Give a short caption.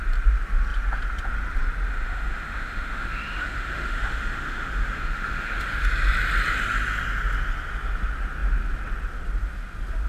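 Wind buffeting the microphone of a camera riding on a moving bicycle, with a steady high hum underneath.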